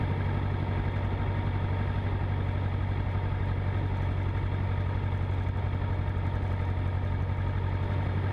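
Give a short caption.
Single-engine propeller of a 1946 Commonwealth Skyranger light plane running steadily in flight, heard from inside the cockpit.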